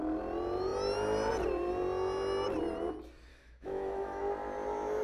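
A man's voice imitating a supercharged V8 muscle car revving, with a rising engine note and a high supercharger whine on top. There are two long revs, split by a short pause about three seconds in.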